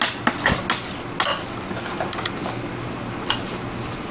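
A hand mixing grated cabbage into a thick flour batter in a stainless steel bowl, with several sharp clinks against the steel in the first second and a half, then quieter squelching and an odd faint tick.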